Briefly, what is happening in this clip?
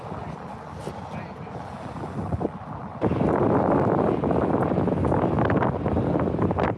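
Twin-turbo big-block Ford dragster at the drag strip: a long loud rushing stretch full of crackles.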